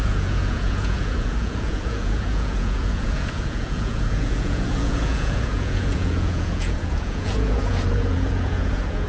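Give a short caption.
Street traffic noise: a steady low rumble of passing cars and other motor vehicles.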